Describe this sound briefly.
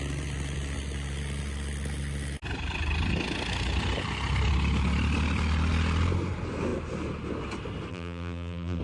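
Farm tractor diesel engines running on the road: a steady, even engine drone.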